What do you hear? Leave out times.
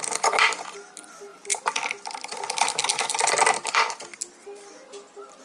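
Plastic washing-machine drain pump parts being handled and reassembled: clicks, knocks and rattles of the parts and tools on a wooden bench.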